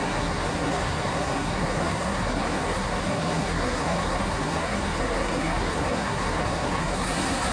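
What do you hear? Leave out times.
Diesel train engine idling steadily.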